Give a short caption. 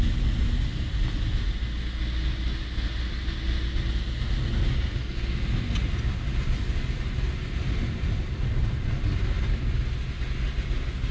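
Car driving on a road covered with hail and slush, heard from inside the cabin: a steady low rumble of engine and tyres.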